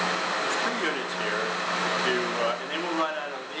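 Air handler running: a steady rush of moving air with a constant low hum underneath, loud enough to muddy the speech recorded over it.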